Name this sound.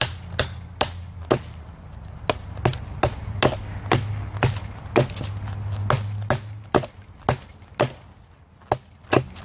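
wood chopping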